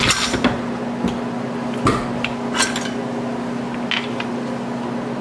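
Sharp metal clinks and knocks as the crankcase cover of an 18 hp Briggs & Stratton engine is worked loose and pulled off, about five in all, the loudest a little past one and a half seconds in, over a steady low hum.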